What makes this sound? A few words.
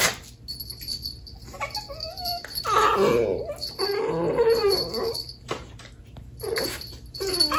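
dog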